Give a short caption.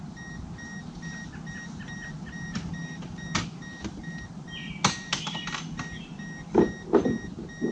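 Car warning chime beeping steadily at an even, rapid pace while the doors stand open, with scattered knocks and clicks from handling at the car.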